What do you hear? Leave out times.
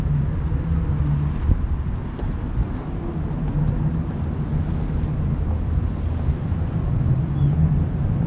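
City traffic ambience: a steady low engine rumble that swells and eases over a constant wash of road noise.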